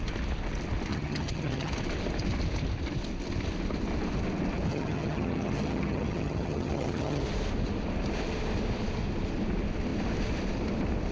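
Steady rush of wind buffeting the microphone of a camera carried on a mountain bike ride, with the low rumble of the bike rolling over the trail.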